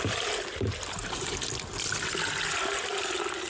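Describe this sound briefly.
Water poured from a plastic mug through a strainer funnel into the 600-litre plastic tank of a tractor-mounted field sprayer, splashing and trickling into the liquid inside, in repeated pours.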